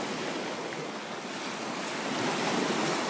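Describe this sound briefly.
Small bay waves breaking and washing up a sandy beach.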